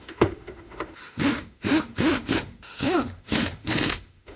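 A cordless electric screwdriver drives screws into the oscilloscope's back cover in several short bursts, its motor pitch rising and falling with each run. There is a sharp knock about half a second in.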